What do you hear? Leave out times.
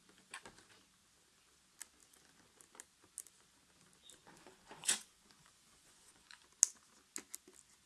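Clear hard-plastic clipper packaging being handled: scattered clicks and taps.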